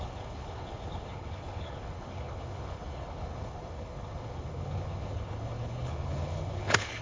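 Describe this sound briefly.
A 9-iron striking a golf ball off the fairway turf.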